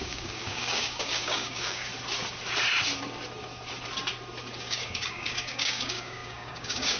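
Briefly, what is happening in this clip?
Inside a JR West 223 series electric train standing at a station.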